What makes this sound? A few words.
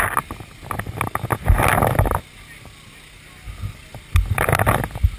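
paintball marker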